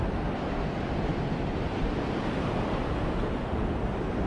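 Ocean surf breaking and washing through shallow water in a steady rush, with wind rumbling on the microphone.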